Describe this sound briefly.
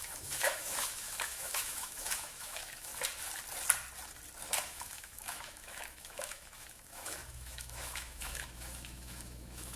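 Red silicone spatula stirring caustic soda into water in a plastic basin to dissolve it.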